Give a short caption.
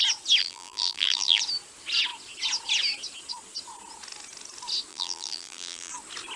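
Wild birds calling: scattered chirps.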